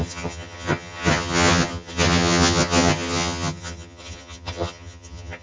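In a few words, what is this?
plastic sheet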